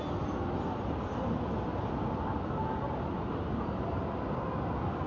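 Steady, dense background din of a busy public place: an even low rumble with no single event standing out.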